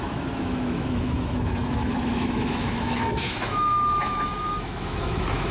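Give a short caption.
Volvo side-loading garbage truck's diesel engine running as it pulls up and works its automated bin-lifting arm, with a brief air-brake hiss and heavy clunks.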